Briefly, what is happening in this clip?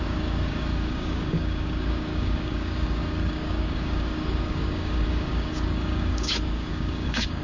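An engine running steadily at idle, an even hum with a low rumble.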